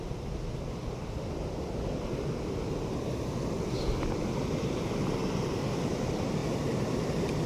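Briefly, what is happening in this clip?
Water rushing over a low concrete weir, a steady roar that grows gradually louder.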